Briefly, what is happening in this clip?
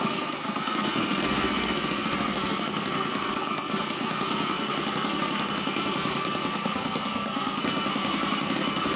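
Saito FA120 R3 three-cylinder four-stroke glow radial model engine running steadily on a test bench, its propeller turning.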